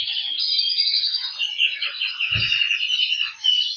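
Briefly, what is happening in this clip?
Spanish Timbrado canaries singing a run of trills and chirps.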